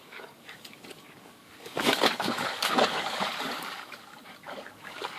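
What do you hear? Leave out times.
A dog splashing and pawing in the water of a shallow inflatable paddling pool.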